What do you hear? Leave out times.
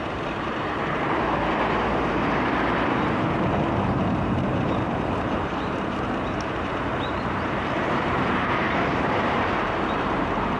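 Outdoor background noise of distant vehicles: an even rushing hum that swells and fades several times.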